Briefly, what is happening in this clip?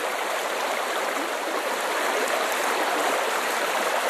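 A shallow rocky river rushing over stones and small cascades: a steady hiss of running water that grows gradually louder.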